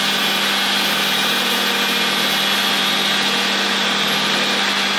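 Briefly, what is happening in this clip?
Metal lathe running with a steady mechanical hum, its four-jaw chuck spinning a turned metal part.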